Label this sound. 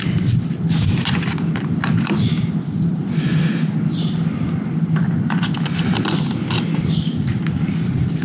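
roof rack lock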